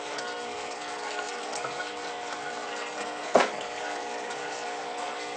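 Aquarium pump humming steadily, with water splashing and trickling in the tank. A single sharp knock comes a little under three and a half seconds in.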